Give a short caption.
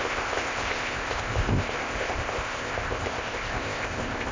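Heavy typhoon rain pouring steadily.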